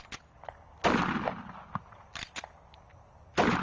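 Two shots from a semi-automatic pistol, about two and a half seconds apart, each trailing off in a short echo. The pistol is fired with the other hand gripping the slide to keep it from cycling. Short sharp metallic clicks of handling the pistol fall between the shots.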